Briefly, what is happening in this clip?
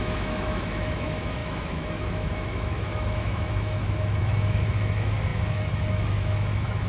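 Steady mechanical drone of airport ramp machinery, with several high steady whines over it.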